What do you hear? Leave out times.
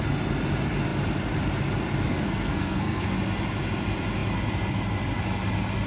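Bizon Z056 Super combine harvester with its SW-400 six-cylinder diesel engine running steadily under load while it cuts and threshes wheat.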